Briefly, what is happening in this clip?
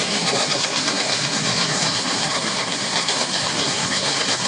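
A John Deere 5075E-based combine harvester running steadily under load while harvesting paddy: diesel engine together with the rattle of the cutter and threshing drum.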